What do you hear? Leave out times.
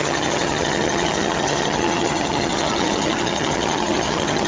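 TAFE 5900 DI tractor's diesel engine running steadily while the tractor drives a rotary tiller through mud.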